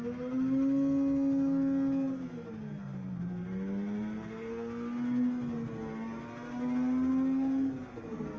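Arctic Cat snowmobile engine running under throttle, its pitch rising and holding, sagging about two and a half seconds in, then climbing and holding again before dropping off near the end.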